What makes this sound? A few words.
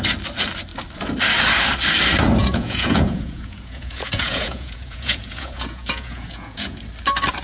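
scraping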